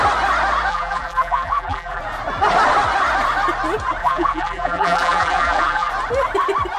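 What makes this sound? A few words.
laughter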